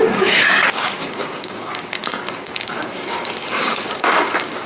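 A short laugh, then plastic wrapper crinkling and crackling in scattered small clicks as someone fumbles with a wrapped sweet and cannot get it open.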